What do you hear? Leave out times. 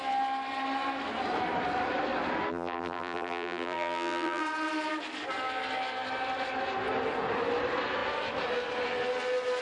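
Vintage Formula 1 race car engines running and revving, their pitch rising and falling in long smooth sweeps, with more than one engine heard at once.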